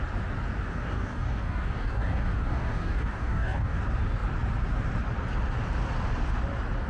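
Steady traffic noise from vehicles passing on a multi-lane highway, a continuous rumble and tyre hiss without breaks.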